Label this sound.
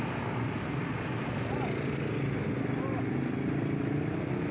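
motor scooter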